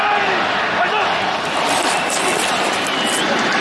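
Steady stadium crowd noise from a football game broadcast, with faint snatches of voices.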